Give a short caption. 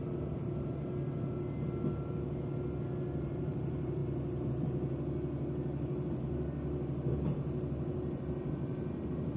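KiHa 120 diesel railcar running along the line: its diesel engine drones over the rumble of the wheels on the rails.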